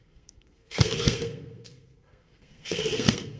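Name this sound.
airsoft gun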